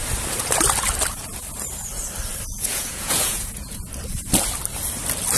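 Wet carp sling being handled at the water's edge as a fish is released: fabric rustling and water sloshing, then water pouring and dripping off the sling as it is lifted out near the end. A single sharp knock sounds a little before the end.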